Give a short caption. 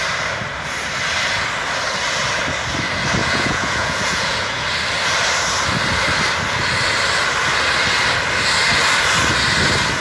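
Union Pacific 4014 Big Boy, a 4-8-8-4 articulated steam locomotive, approaching under way. Its exhaust and running noise grow steadily louder as it draws close.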